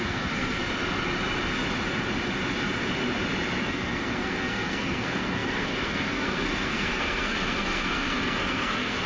Soundscapes > Urban
Cargo train passing by at a close range. Recorded on Zoom H4n Pro (stock mics)